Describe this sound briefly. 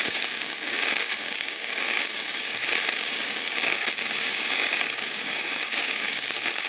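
Stick (SMAW) welding arc on steel: a few short pops.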